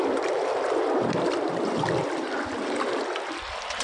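Steady wash of lake water lapping against a rocky shoreline, with a small splash near the end as a released rock bass drops into the shallows.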